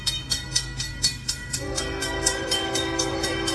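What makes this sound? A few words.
train horn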